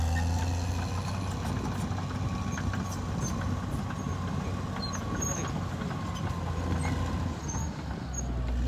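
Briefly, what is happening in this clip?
Caterpillar D6R XL bulldozer's diesel engine running hard as the dozer works earth.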